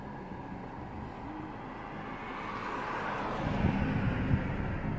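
A vehicle passing close by, its noise swelling and fading about halfway through, followed by a louder low rumble.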